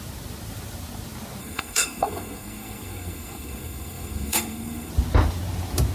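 Technics SL-B3 turntable with a record spinning: faint low hum with a few scattered sharp clicks and a single low thump about five seconds in, the pops and thump of the stylus on the record's outer edge.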